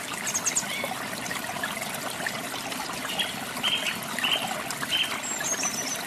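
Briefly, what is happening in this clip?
Steady trickling rush of flowing water.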